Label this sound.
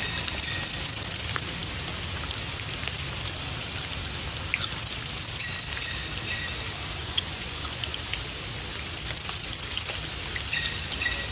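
insect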